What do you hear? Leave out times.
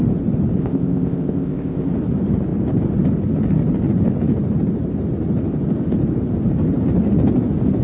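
Helicopter's rotor and engine running steadily, heard from on board as a dense, unbroken low drone.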